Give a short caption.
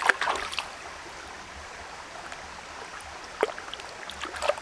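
A shallow stream runs steadily over stones. Hands splash and scoop in the water in several short bursts.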